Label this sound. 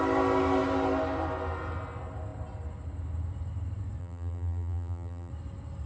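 train horn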